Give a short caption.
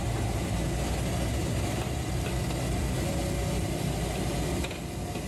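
Gas wok burner roaring steadily under a wok, with eggs frying in oil and a steel ladle scraping and knocking against the wok.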